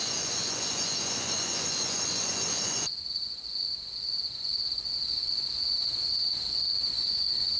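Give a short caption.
A steady chorus of night insects trilling high.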